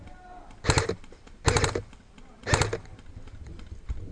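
Airsoft rifle firing three short bursts of rapid shots, about a second apart.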